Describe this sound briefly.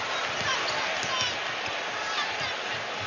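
Steady crowd din in a basketball arena, with a basketball being dribbled on the hardwood court.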